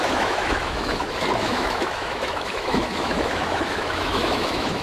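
Small waves lapping and splashing against shoreline rocks, a steady wash of water.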